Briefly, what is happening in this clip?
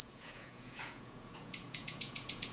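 A caged silil singing: two fast, high trills.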